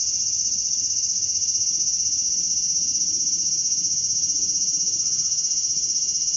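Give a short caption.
A steady, high-pitched drone of singing insects.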